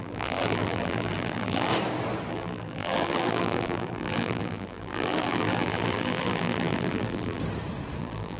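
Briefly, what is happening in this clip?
Monster truck engine revving hard in repeated swells.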